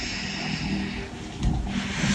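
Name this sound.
breathing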